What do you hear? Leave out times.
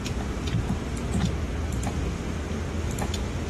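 Scattered faint clicks of a computer mouse and keyboard, over a low steady hum.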